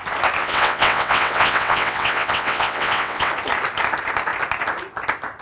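Audience applauding: dense clapping that starts suddenly and dies away near the end.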